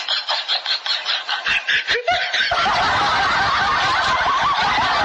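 Laughter: quick, rapid snickering that gives way about two and a half seconds in to a denser, continuous stretch of laughing.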